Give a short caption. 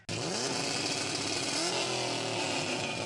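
Drag-racing trucks' LS V8 engines running hard down the strip, their pitch rising and falling.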